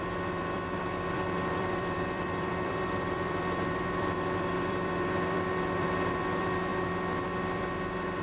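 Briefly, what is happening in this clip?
Schweizer 300 helicopter's four-cylinder piston engine, rotors and transmission heard from inside the cabin while hover-taxiing low. It is a steady, dense drone made of many held tones, with no change in pitch.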